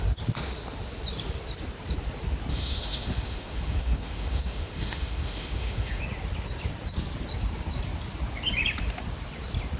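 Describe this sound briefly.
Birds chirping and calling throughout, with many short high chirps over a low steady rumble, and a few sharper clicks standing out.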